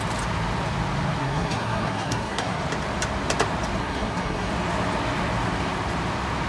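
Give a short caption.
Steady low background rumble, with scattered faint clicks from wires and small terminal screws being handled at the controller's screw terminal block.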